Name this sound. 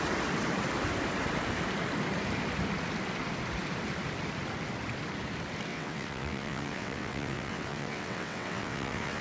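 waves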